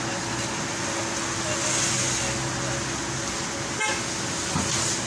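Steady background of street traffic noise with a constant low hum running under it.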